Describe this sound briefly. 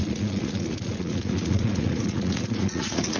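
Vegetable fried rice being stir-fried in an iron kadai: a spatula tossing and scraping the rice, with a few faint clicks, over a steady low hum.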